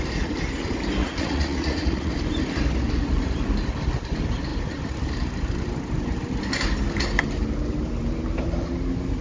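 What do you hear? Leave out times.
Road traffic and riding noise heard from a bicycle on a paved sidewalk.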